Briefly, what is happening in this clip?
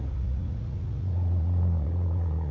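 Straight-piped Volkswagen MK5 GTI's turbocharged 2.0-litre four-cylinder starting.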